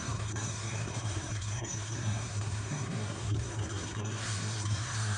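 OKK VM-5 II CNC vertical machining center running under power with a steady low hum and a faint high whine. About four seconds in, a rushing hiss starts and lasts about two seconds.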